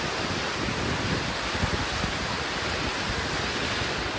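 Monsoon-swollen river in flood, its muddy water rushing and churning past in a steady hiss, with wind buffeting the microphone in uneven low gusts.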